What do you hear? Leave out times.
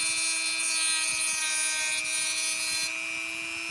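Dremel rotary tool running with a steady high whine, its conical sanding bit grinding a chamfer on the outer edge of the cut end of a copper-nickel brake line under light pressure, deburring it before bubble flaring.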